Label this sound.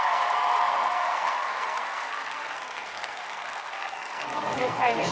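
applause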